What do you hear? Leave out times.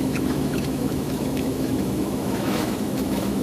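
Footsteps crunching on frost-covered ground and dry reeds.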